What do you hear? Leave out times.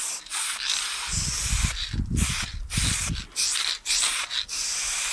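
Aerosol spray paint can hissing in repeated spurts as outlines are sprayed onto a concrete wall, with irregular low rumbles on the microphone.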